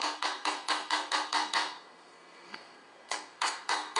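Hammer tapping the crankshaft key down into its keyway on the nose of a Studebaker 289 V8 crankshaft, light quick metal-on-metal taps with a short ring, about four a second. The tapping stops for about a second and a half midway, then resumes.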